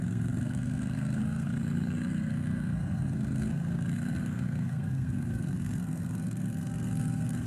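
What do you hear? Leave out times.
Several ATV engines running at once, idling with repeated rises and falls in revs as the quads work in deep mud.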